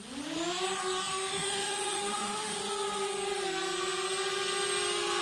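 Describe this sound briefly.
DJI Spark quadcopter's motors and propellers spinning up for takeoff.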